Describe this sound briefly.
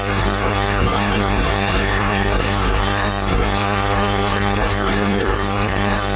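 Steady electrical mains hum with a buzzy stack of fixed tones, likely picked up by the recording microphone, with faint snatches of distant voices a couple of times.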